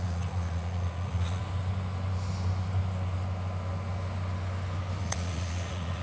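A steady low engine hum. One sharp click comes near the end: a putter striking a golf ball.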